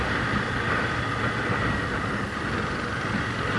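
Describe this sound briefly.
Motorcycle on the move: a steady mix of engine and wind noise with no distinct events.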